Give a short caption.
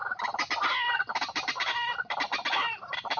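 Watercock calls.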